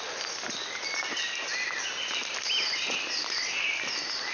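Woodland birds singing: many short, high chirps and whistles, over light rain with scattered drips ticking on the leaves.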